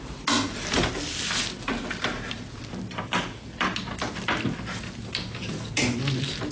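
Irregular clicks, knocks and light rustling from handling an LCD TV's backlight chassis and its plastic reflector sheet, with the sharpest knocks just under half a second in and about five and a half seconds in.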